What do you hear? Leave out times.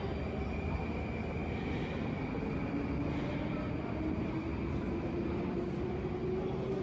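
Metro train running on the station track, a steady rumble with a motor whine that rises slowly in pitch as the train speeds up, and a faint high steady tone above it.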